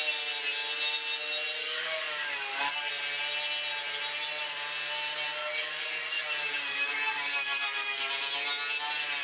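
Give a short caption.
Electric angle grinder with a wire wheel brush scouring paint and rust off a 1953 Ford F100 truck's grille to prep it for primer. The motor's whine sags and recovers as the brush is pressed into the metal, over a constant scratching hiss.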